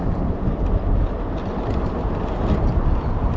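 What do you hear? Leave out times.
Wind rushing over the microphone and the rumble of tyres rolling on an asphalt path, heard from a moving bicycle.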